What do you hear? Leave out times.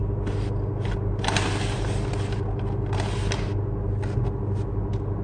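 Steady low background hum, with a few short rustling hisses and some faint ticks.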